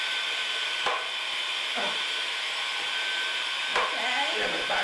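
Cordless drill driving a portable lift's winch, a steady motor whine as it hoists a heavy man off the floor, with a few light clicks.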